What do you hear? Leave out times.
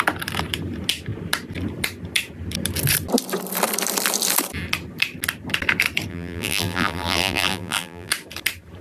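Close handling of a snack bag and small plastic food boxes: packaging crinkling and a run of sharp plastic clicks and snaps as latches and lids are worked.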